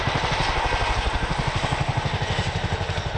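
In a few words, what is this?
helicopter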